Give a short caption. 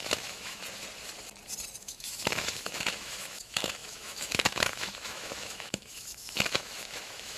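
Reformed gym chalk crunching and crumbling as bare hands squeeze and break the soft blocks in loose chalk powder.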